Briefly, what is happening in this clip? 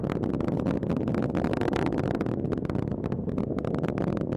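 Falcon 9 first stage, its nine Merlin 1D engines firing during ascent, heard from the ground as a steady, loud, crackling rumble.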